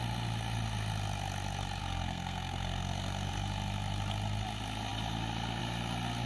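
Swaraj diesel tractor engine running hard at steady revs, labouring to drag a fully loaded trolley through mud. The engine note rises briefly near the end, then drops away.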